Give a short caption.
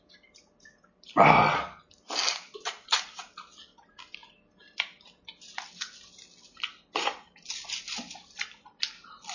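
Close-up wet chewing, lip smacking and squelching of a man eating saucy chicken curry with his fingers, in many short irregular wet clicks.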